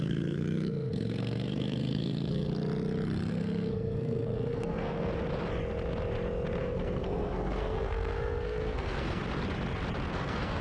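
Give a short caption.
Motorcycle engine pulling away and accelerating.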